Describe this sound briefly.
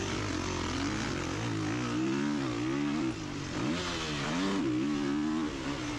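Motocross dirt bike engines on a track, revving up and down over and over as the throttle is opened and shut, with more than one engine heard at once.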